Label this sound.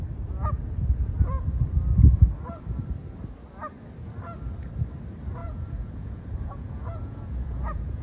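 waterfowl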